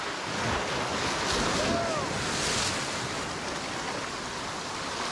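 Sea waves breaking and washing over the rocks of a breakwater, swelling louder about a half to two and a half seconds in, with wind rumbling on the microphone.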